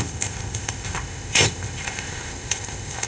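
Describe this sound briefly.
Scattered light clicks and taps.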